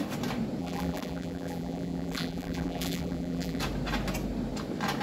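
Scattered small clicks and rustles of hands handling cables and connectors inside a mini-PC case, over a faint steady low hum.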